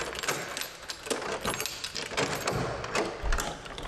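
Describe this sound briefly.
A bunch of keys jangling and a key turning in a metal door lock.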